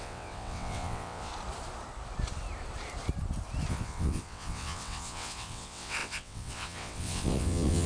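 A Yorkshire terrier puppy in long grass, heard faintly among low wind rumble on the microphone that comes in stronger gusts about halfway through and near the end.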